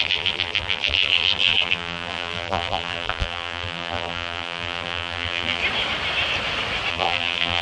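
A rapid rattling series of high-pitched animal calls, about ten pulses a second. It is loud for the first two seconds, then comes back fainter in the second half.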